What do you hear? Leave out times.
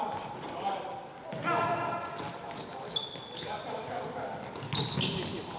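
Basketball being dribbled and bouncing on a hardwood gym floor during play, with the short high squeaks of players' shoes on the court.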